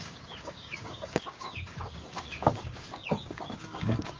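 Young chicken calling in short, falling chirps and clucks, several spaced through the moment, with one sharp click about one and a half seconds in.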